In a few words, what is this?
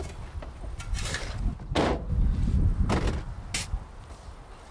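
car door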